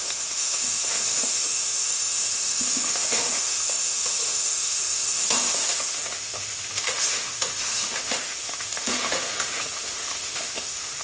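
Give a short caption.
Metal ladle stirring a thick simmering sauce in a metal stockpot, with scattered scrapes and knocks against the pot and liquid sloshing.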